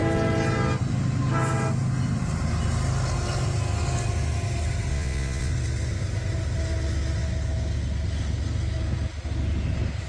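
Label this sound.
train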